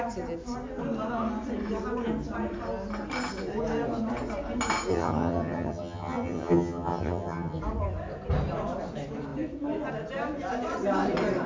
In der Blindenvereinigung Blindenhilfsverein Essen e.V. Der Klang der Stimmen und die Bewegung von Stühlen bei der Stammtischrunde.
At the friendly society for blinds. The sound of voices and the movements of chairs during the regular's table.
Projekt - Stadtklang//: Hörorte - topographic field recordings and social ambiences